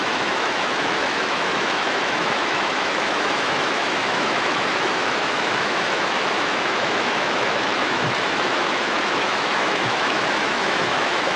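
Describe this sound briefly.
Steady rush of a waterfall pouring over rocks, an even hiss with no change.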